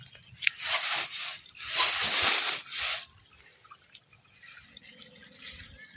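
Cut grass and leafy weeds rustling as they are handled, in two short bursts between about a half and three and a half seconds in.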